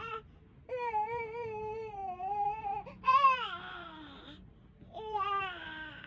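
A seven-month-old baby vocalizing loudly in four long, wavering calls, shouting happily rather than crying. The third call, about halfway through, is the loudest and starts high then falls.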